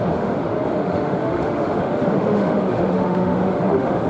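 Model train running along the layout track, a steady rumbling hum under the even background noise of an exhibition hall.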